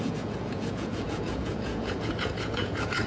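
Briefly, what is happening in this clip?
Kitchen knife sawing through a crisp, butter-fried cheese quesadilla on a ceramic plate.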